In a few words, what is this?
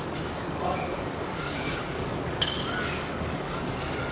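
sneaker squeak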